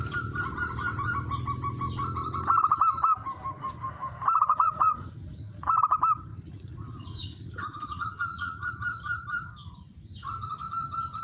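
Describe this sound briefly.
Male zebra dove (perkutut) cooing: repeated phrases of rapid, trilling coo notes.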